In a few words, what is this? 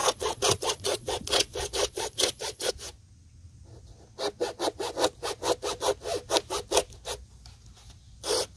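hacksaw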